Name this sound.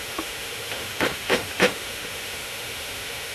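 stirring glass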